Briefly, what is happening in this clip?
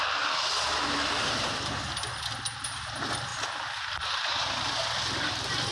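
Motorcycle engine running under way, with wind and road noise from riding past heavy traffic.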